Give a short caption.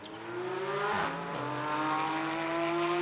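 Two sports cars, a Porsche 911 and a Mercedes-AMG GT, launching from a drag strip start line. The engines are held at revs.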